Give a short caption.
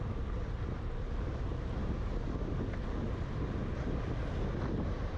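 Wind buffeting the microphone of a camera riding on a moving bicycle: a steady, loud, low rushing noise.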